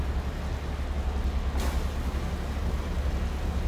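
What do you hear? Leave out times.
Pressure washer spray hissing steadily against soaped window glass over a constant low hum.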